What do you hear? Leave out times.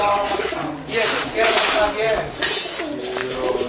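Domestic pigeons cooing.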